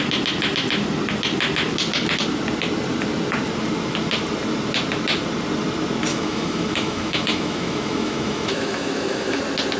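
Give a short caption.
Chef's knife chopping garlic cloves on a bamboo cutting board.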